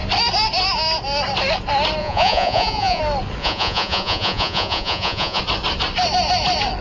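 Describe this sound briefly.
Loud, rapid laughter in quick regular pulses.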